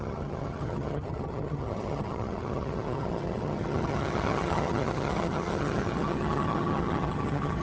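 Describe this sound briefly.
Steady road and wind noise heard from inside a moving car with a window open.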